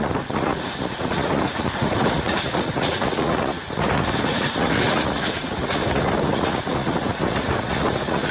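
Vaishali Express sleeper coach running at speed on the rails, heard at the open doorway: a steady loud rumble with wheels clattering over the track.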